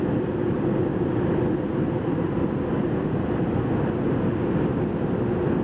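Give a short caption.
JR Freight EH200 electric locomotive's on-board equipment running at close range: a loud, steady whir with a constant hum.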